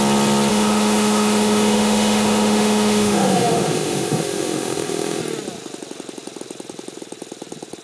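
Saito FG14-B single-cylinder four-stroke gas model-aircraft engine, converted to RCEXL ignition and turning a three-blade propeller, running steadily. About three and a half seconds in it drops in pitch and slows, then fires in separate, fading beats as it dies down toward a stop.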